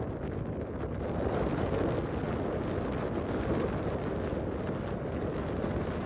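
Strong wind blowing across the microphone, a steady loud rushing noise.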